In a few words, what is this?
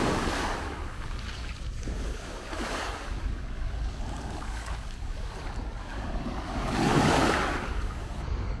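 sea waves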